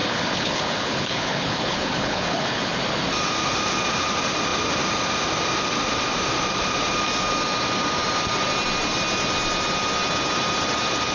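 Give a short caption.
Steady rushing of flowing stream water.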